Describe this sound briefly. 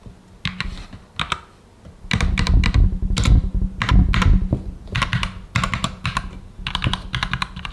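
HyperX Alloy MKW100 mechanical keyboard with red linear switches being typed on: a few single keystrokes.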